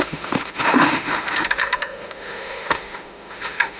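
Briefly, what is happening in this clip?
Irregular clatter of hard objects being handled.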